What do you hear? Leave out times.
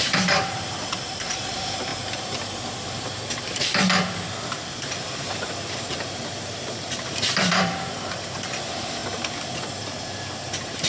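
Uhlmann C 130 carton-packing machine cycling slowly.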